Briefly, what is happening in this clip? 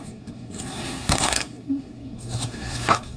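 Kitchen knife slicing again and again through packed kinetic sand.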